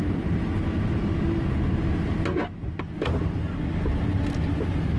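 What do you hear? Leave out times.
Cabin noise of a Boeing 787-8 taxiing on GE GEnx engines at taxi power, heard from a window seat: a steady drone with a low hum.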